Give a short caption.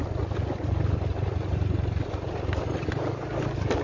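Small motorbike engine running steadily while riding along a rough dirt track, with wind noise on the microphone.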